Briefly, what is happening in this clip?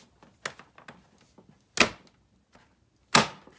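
Plastic fog light bezel being pressed into a 2018 Subaru WRX's front bumper cover: irregular plastic clicks and knocks as its clips are worked into place.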